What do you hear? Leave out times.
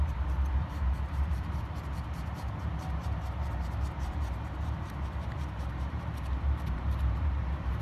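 A paint marker's tip scratching and dabbing on a rough stone, as faint irregular ticks over a low steady rumble.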